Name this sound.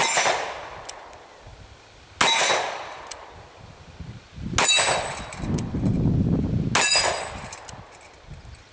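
revolver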